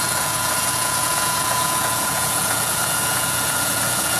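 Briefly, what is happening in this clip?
Band sawmill blade cutting through a mahogany log: a steady mechanical running sound with a high hiss and several steady high tones.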